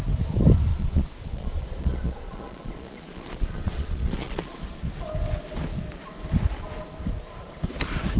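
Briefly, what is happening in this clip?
Wind gusting on the microphone, a rumbling buffeting that rises and falls throughout. Faint, short broken calls sound in the distance, and there are a few sharp clicks.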